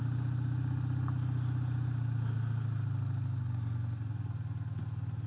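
Motorcycle engine running at low revs as the bike rolls slowly to a stop. It eases off slightly about three and a half seconds in.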